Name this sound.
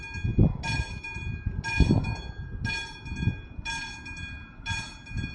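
crossing bell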